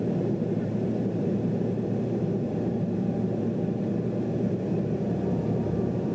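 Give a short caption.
Aircraft cabin noise in flight: a steady low rumble from the engines and airflow.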